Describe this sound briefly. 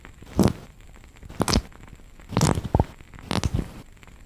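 ASMR foley of nail-care tools and bottles being handled.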